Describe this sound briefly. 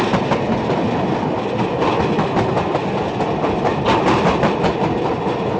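Unpowered narrow-gauge slate wagons freewheeling downhill under gravity, with no engine: steel wheels running steadily on the rails, with frequent clicks over the rail joints.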